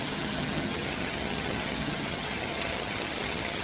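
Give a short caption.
Steady rushing hiss of aquarium water.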